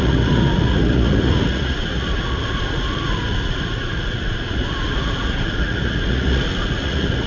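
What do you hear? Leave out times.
Wind buffeting the microphone of a camera on a tandem paraglider in flight.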